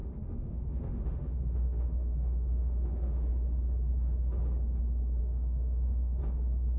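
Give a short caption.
Denning Phoenix low-floor bus with a Caterpillar diesel engine, under way and heard from inside the passenger cabin: a steady deep drone with road noise and a few faint knocks.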